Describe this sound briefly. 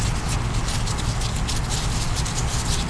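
Quick, irregular light ticks and rustles of small handling noises over a steady low hum.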